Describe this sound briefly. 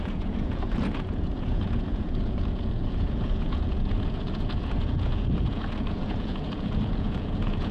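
Riding noise from a mountain bike on a dirt trail: wind buffeting the microphone and tyres crunching over dirt and gravel, with small knocks and rattles from the bike.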